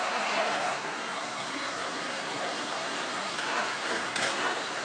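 Baram automatic wall-plastering machine running with a steady mechanical noise. A humming tone drops away about a second in, and two sharp clicks come near the end.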